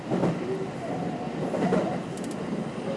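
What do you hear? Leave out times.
Electric commuter train running on the line, heard from inside the front car: a steady rumble with repeated knocks as the wheels pass over rail joints.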